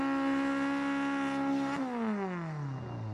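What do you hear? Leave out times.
Turbocharged Fiat Uno's four-cylinder engine revved up and down repeatedly.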